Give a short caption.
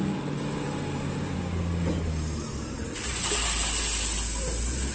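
Komatsu wheel loader's diesel engine revving up and falling back over and over as it works.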